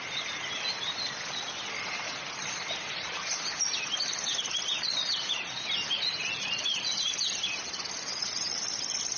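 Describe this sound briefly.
Dense chorus of small birds chirping and calling over a steady hiss.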